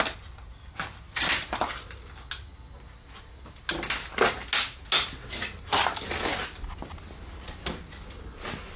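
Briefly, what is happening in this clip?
Footsteps on a bare, debris-strewn concrete floor.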